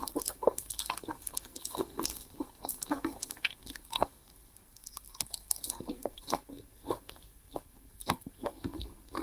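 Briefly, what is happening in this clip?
A person chewing and biting raw leafy greens close to the microphone: many small, irregular crunches and clicks.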